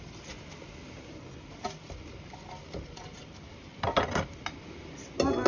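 Metal kitchenware clattering: a metal colander and pot knock as chopped cabbage is tipped into the pot, then a metal pot lid clatters on about five and a half seconds in, the loudest moment. Scattered light knocks come before.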